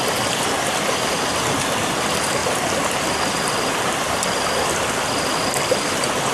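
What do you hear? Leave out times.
Steady rushing noise of running water.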